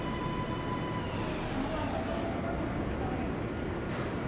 Str Subway Station, New York, NY, Verenigde Staten - 42nd Str Subway Station
Zoom H4n Pro